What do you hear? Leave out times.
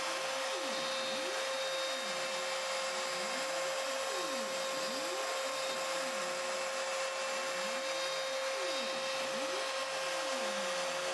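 CNC wood router with a rotary-tool spindle cutting an S into a pine block: a steady high whine over the hiss of the bit cutting wood.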